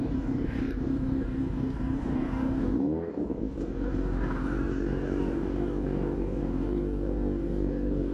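Kawasaki Z900 inline-four motorcycle engine under way, its exhaust note steady, heard from the rider's seat. About three seconds in the note briefly dips and climbs back up before settling again.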